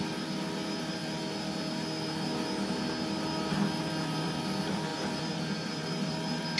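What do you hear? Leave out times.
Steady electrical hum in a small room.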